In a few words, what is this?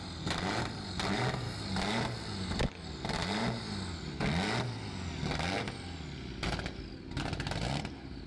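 car engine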